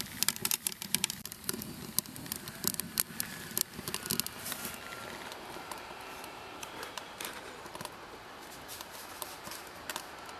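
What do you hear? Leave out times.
Wood fire crackling in the firebox of a small homemade stainless-steel wood stove, a dense run of sharp snaps.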